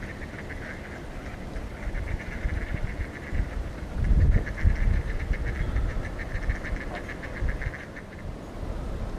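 Water birds calling in fast runs of repeated calls, with a short pause early on, stopping shortly before the end. A low rumble on the microphone swells around the middle and is the loudest moment.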